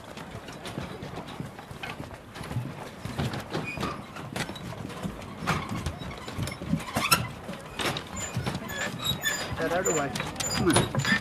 River Wye, Forest of Dean, UK - Footbridge from England to Wales
Walking across the squeaky footbridge over the River Wye. Only 6 people are allowed on the bridge at any time; the more people walking on the bridge the more it bounces and squeaks.
(Zoom H4n internal mics)